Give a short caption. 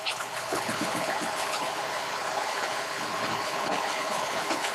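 Steady room hiss with scattered knocks and clatter of objects being handled during packing.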